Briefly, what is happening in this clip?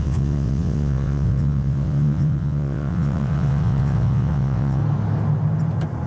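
The 327 small-block V8 of a 1968 Chevrolet Camaro RS heard from inside the cabin while driving.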